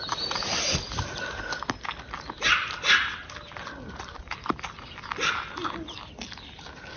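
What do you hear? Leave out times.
A baby goat nibbling and chewing grass from a hand: faint, quick crunching clicks.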